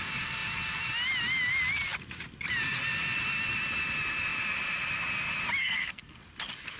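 Powered ice auger drilling a hole in river ice: a steady high motor whine with grinding underneath, its pitch wavering as the load changes. It stops briefly about two seconds in, runs again, then cuts off with about a second and a half left.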